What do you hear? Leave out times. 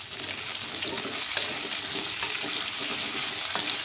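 Pieces of ghati kochu (taro corm) sizzling steadily as they fry in mustard oil in a non-stick wok.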